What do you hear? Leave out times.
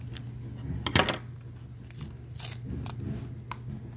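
Cardboard-and-plastic retail packaging of a trading card pack being handled and torn open: irregular crinkling and tearing, with several sharper crackles, over a steady low hum.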